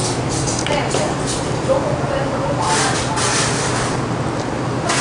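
Close-miked breathy exhales and eating noises, several short hissy puffs, over a steady low hum of restaurant machinery.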